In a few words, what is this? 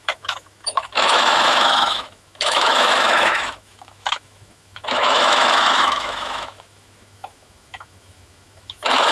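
sewing machine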